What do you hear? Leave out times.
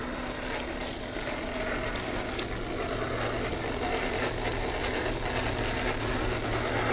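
MN128 1/12-scale RC crawler's small electric motor and geartrain whirring steadily as it crawls over dirt and rock.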